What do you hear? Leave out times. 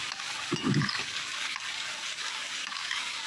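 Steady hiss of rain falling, with a few faint clinks of spoons on plates.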